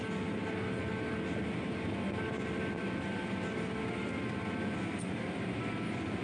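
Automatic car wash running: cloth wash strips sweeping over the car and water spraying, over the steady noise of the wash machinery.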